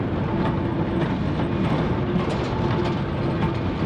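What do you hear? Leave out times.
Loose-coupled goods wagons rolling slowly past, their wheels clicking and clanking over the rail joints.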